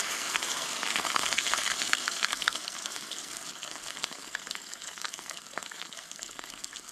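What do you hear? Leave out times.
Eggs frying in hot oil in a pan on a portable gas camping stove.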